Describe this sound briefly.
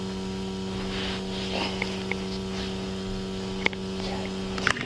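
A steady electrical hum.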